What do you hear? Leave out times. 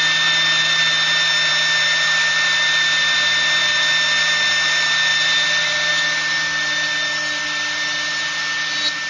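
A 3 kW HSD spindle on a CNC router running at speed, its bit cutting into a Corian sheet.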